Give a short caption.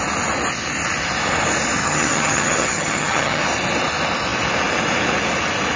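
Brazing torch flame hissing steadily as it heats a copper refrigerant-line joint.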